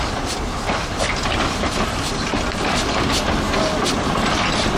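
Narrow-gauge steam train rolling slowly past, its wheels clicking irregularly over rail joints and points over a steady rumble.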